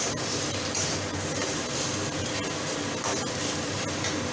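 Metal spatula stirring and scraping a besan and mawa mixture frying in ghee in a metal kadai, with a steady sizzle and a few sharp clicks of the spatula against the pan.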